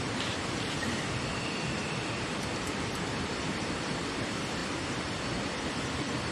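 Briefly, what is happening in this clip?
Steady rushing of river water, an even noise, with a few faint short high chirps over it.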